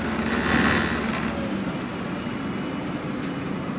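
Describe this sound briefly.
Inside a MAN 18.240 single-deck bus on the move: its six-cylinder diesel engine running, the engine note stepping down and up as the bus slows and picks up speed, with sharp rattles and knocks from the body.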